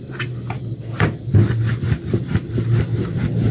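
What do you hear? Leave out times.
Wooden rolling pin rolling out paratha dough on a floured sheet: soft rubbing with a few sharp knocks, over a steady low hum.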